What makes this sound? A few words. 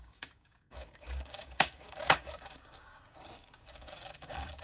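toy car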